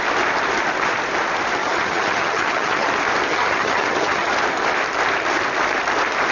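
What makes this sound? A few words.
audience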